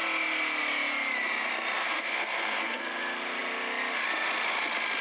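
Ducati Panigale V4S's V4 engine, fitted with a muffler, its note falling over the first second or so as the bike slows, then running at low speed with a slight rise around three to four seconds in.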